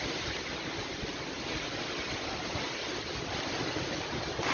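Strong storm wind and heavy rain: a steady rush of wind through the trees and falling rain, with gusts rumbling on the microphone.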